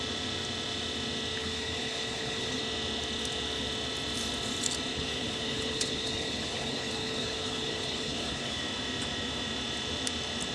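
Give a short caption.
A steady hum in the background, with a few faint clicks and taps as steel pliers and fish are handled on a glass tabletop.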